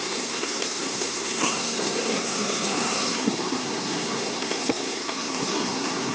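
Thick tomato-onion masala paste sizzling and bubbling in hot oil in an aluminium pot, a steady sizzle with a few short clicks about one and a half, three and a half and four and a half seconds in.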